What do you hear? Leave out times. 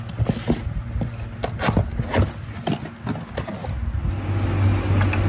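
Cardboard box of a pet water fountain handled and opened, with sharp crinkles, taps and flap rustles.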